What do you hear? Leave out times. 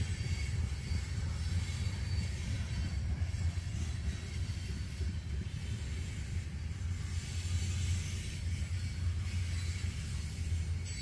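A train rolling past.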